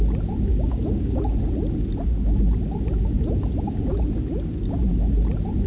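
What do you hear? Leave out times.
Steady underwater bubbling and gurgling over a low rumble, unbroken throughout.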